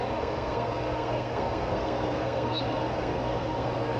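Steady whir of lab test-instrument cooling fans, loud in the room, with two short high beeps from the oscilloscope's front-panel keypad: one at the start and one nearly three seconds in.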